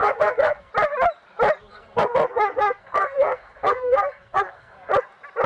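German Shepherd dog barking in a rapid, unbroken series of short, sharp barks, about three a second.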